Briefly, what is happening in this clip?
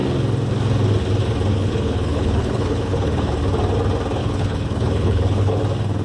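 Heinola 1310 ES mobile wood chipper running steadily under load as it chips whole logs fed in by a crane grapple: a heavy, continuous mechanical drone with a tone that comes and goes a few times.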